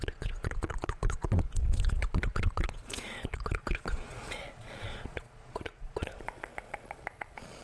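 Wet ASMR mouth sounds made right at a microphone: rapid clicks and smacks, dense at first with some low puffs against the mic, then thinning to sparser, evenly spaced clicks.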